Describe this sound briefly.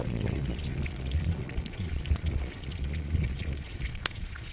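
Beef steaks sizzling and frying in a wide pan over an open wood fire.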